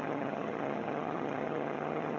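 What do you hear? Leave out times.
Tohatsu 5 hp outboard motor running at a steady speed, pushing a small boat along.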